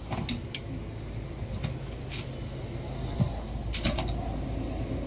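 Scattered knocks and clanks as a truck tyre is worked off its rim, its bead still stuck, over a steady low machine hum.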